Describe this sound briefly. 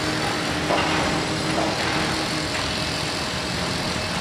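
Construction-site machinery.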